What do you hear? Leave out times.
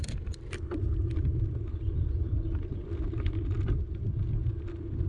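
Wind buffeting the microphone on a moving bicycle, with steady tyre noise on tarmac and scattered small rattles as the bike rolls over rough patches.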